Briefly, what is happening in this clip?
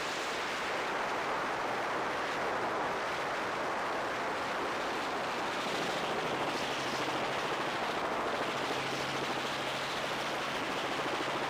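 Robinson R44 Raven II helicopter in fast, low flight, heard from outside the cabin: a loud, steady rush of wind and rotor noise.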